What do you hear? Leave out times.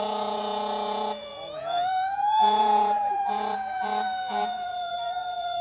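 Fire engine siren wailing slowly.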